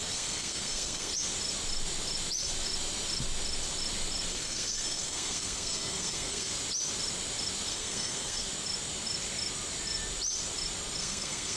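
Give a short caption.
Insects chirping steadily.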